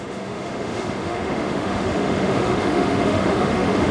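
A steady rushing noise that slowly grows louder.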